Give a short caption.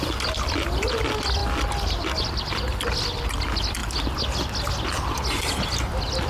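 Eating noises at a table: frequent small clicks and smacks of chewing and of utensils on dishes, with a steady low rumble underneath.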